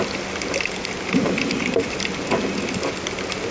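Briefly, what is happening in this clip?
Underwater sound through a camera held below the surface: irregular clicks and knocks over a muffled wash of water.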